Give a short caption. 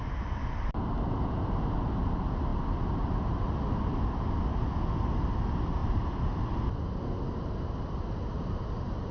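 Steady roar of Gullfoss, a large waterfall, rushing water with no break.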